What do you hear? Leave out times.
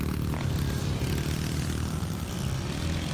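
Engines of small youth dirt bikes and a Suzuki LT80 ATV revving up and down as they ride around a dirt track.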